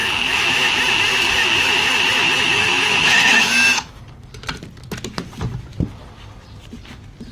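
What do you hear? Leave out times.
Cordless drill spinning a motorized wire stripper, running in two long stretches as copper wire is fed through. Its whine steps in pitch several times as the load changes. Between the two runs comes a string of sharp clicks and knocks.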